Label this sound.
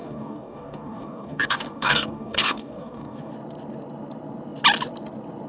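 screw handling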